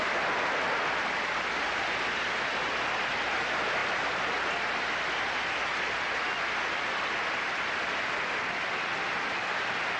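Studio audience applauding, a loud, steady clatter of many hands.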